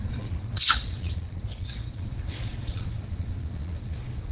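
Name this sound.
animal call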